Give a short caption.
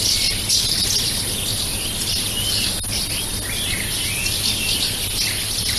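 Many songbirds chirping and trilling over a steady high hiss.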